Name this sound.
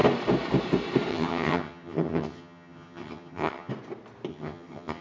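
drill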